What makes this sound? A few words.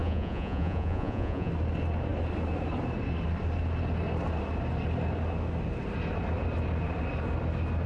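helicopter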